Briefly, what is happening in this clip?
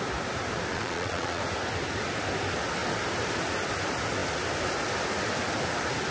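Steady rushing of a shallow river running over a stony bed.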